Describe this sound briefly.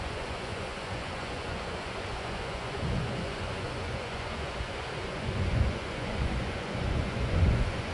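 Steady rush of water from Niagara's Horseshoe Falls, an even, dense noise of a huge volume of water plunging into the mist-filled basin.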